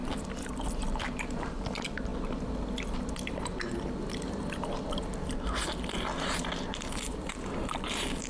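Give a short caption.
Close-miked mouth sounds of eating marinated whole shrimp: a dense run of short wet clicks and smacks from biting, sucking and chewing, over a steady low hum.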